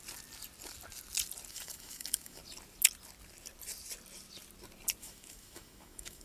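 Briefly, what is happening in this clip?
A person chewing and biting into fresh leafy greens with fish laab: irregular crisp crunches and mouth clicks.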